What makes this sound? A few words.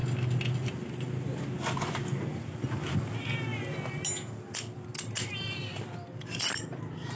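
drain plug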